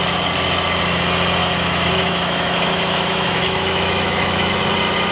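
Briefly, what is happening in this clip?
Cummins M11 10.8-litre inline-six diesel of a 1997 Ford LT9513 semi tractor running steadily as the truck drives slowly.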